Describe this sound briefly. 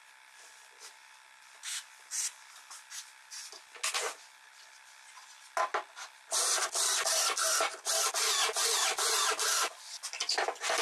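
Wooden sled rubbing and sliding over the cast-iron table saw top in a run of short strokes.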